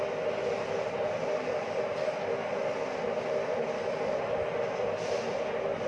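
Steady mechanical hum of a running machine in the room: a constant drone with a couple of steady tones, unchanging throughout.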